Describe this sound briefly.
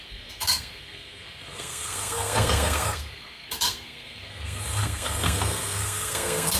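HO scale model diesel shunter locomotive running slowly on its track: the faint whirr of its small electric motor.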